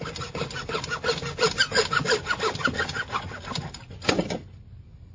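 Hand saw cutting through 1½-inch PVC sump discharge pipe in quick back-and-forth strokes. The sawing stops about four seconds in, as the pipe is cut through.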